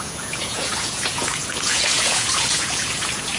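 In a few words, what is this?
insects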